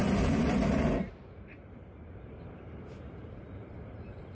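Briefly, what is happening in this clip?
Hot air balloon's propane burner firing with a steady roar as the balloon lifts off.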